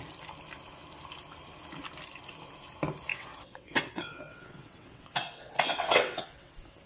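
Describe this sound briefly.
Wooden spoon stirring chicken biryani in a metal cooking pot, with scattered knocks and scrapes of the spoon against the pot and the wet sound of the rice and broth over a steady background hiss.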